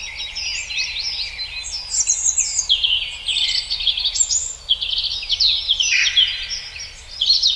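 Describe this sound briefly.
Small songbirds singing and twittering, with many quick high chirps and trills overlapping almost without a break.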